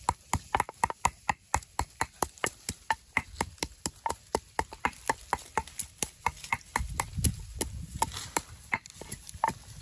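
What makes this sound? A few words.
knocking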